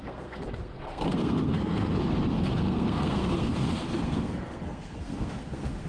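Yellow plastic kayak being paddled into shallow water at the bank. A loud, rough, low rumble from about 1.1 to 3.5 seconds in is typical of the hull grinding over the stony stream bottom as the kayak runs aground.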